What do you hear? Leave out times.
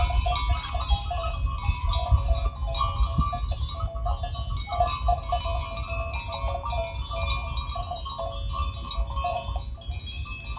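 Small bells on a grazing goat herd clinking and tinkling irregularly and continuously, with a low wind rumble on the microphone.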